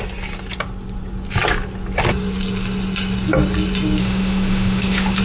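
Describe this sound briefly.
Chopsticks scraping and clicking against a hot pan and a ceramic plate while sizzling stir-fried vegetables are tipped out.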